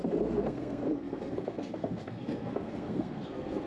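Truck rolling slowly over snow and frozen ruts, with a steady clatter of loose metal clanking and rattling over the running engine. The low engine rumble drops away a little under a second in, as the truck eases off.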